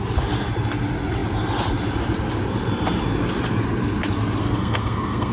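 A generator running steadily, giving a continuous low engine hum, with a few light clicks over it.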